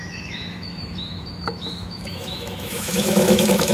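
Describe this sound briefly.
Birds chirping again and again over a steady low hum.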